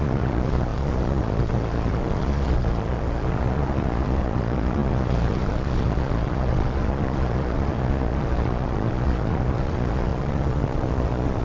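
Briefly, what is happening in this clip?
Yuneec Q500 quadcopter's motors and propellers running steadily in flight, heard close up from the drone itself: a steady low hum with a rushing noise over it.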